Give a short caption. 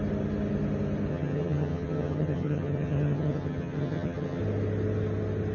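Truck-mounted borehole drilling rig's engine running steadily under load, a heavy droning hum.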